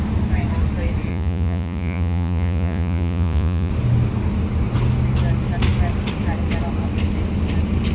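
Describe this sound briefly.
A large vehicle engine idles steadily with a low rumble throughout, and faint voices talk in the background.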